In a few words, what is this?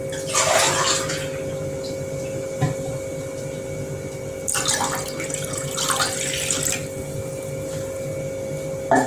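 pouring water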